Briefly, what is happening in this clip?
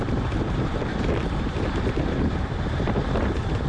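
Wind buffeting the microphone of a camera riding on a moving bicycle: a steady, loud rumbling rush.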